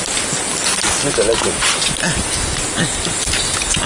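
Chimpanzees feeding on fruit: scattered sharp cracks and clicks, with a few short low grunts in the middle.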